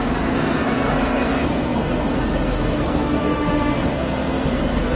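Diesel power pack of a Sarens self-propelled modular transporter running steadily as it moves under a heavy load. It makes a constant low hum with a steady drone. The higher hiss drops away about one and a half seconds in.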